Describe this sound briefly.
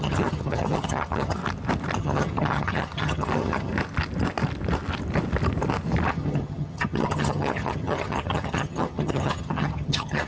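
Close-miked chewing of spicy beef-brisket yakisoba with wide glass noodles: dense, irregular wet clicks and smacks of the mouth.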